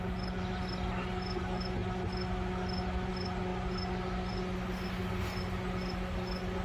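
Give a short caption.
Furrion RV microwave running with a steady hum from its fan, transformer and turntable; this unit runs but does not heat food.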